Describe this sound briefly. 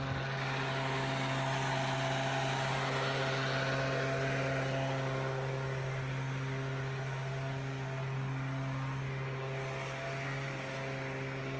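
A small engine or motor running with a steady drone and an even hum.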